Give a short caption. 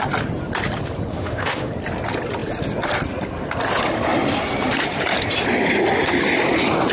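Wind and water around a boat with scattered sharp knocks.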